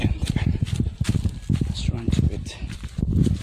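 Irregular knocks and rustles, with brief indistinct talk a little past halfway.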